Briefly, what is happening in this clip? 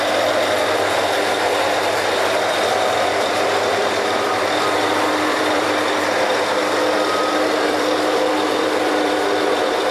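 Oil drilling rig machinery running steadily with drilling under way, a constant mechanical drone with a few steady whining tones.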